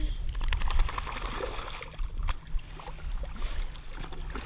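Lake water splashing and sloshing around a boxer dog wading in the shallows and snapping at the water, with a run of quick splashy ticks about one to three seconds in, over a steady low rumble.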